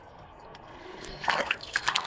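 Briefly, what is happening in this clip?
Canal water splashing and sloshing in short, irregular bursts.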